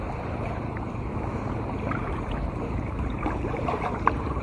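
Small sea waves washing against shore rocks, with a low wind rumble on the microphone. A few faint ticks come in the second half, one sharper tick about three and a half seconds in.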